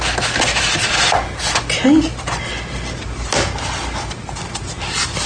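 Cardstock photo mats and album pages being handled and turned: faint rustling and sliding of paper, with a sharp tap about three and a half seconds in.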